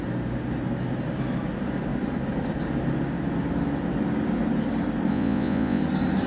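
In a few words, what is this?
car interior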